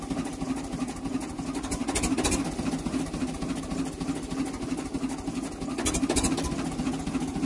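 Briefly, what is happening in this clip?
Small narrow-gauge locomotive's engine running steadily as it travels along the track, heard from the open cab.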